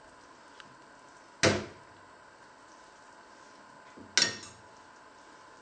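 Two sharp clatters of kitchen cutlery against china and steel, about three seconds apart, the second a quick double strike, with a small click before the first. Under them runs a faint steady hum.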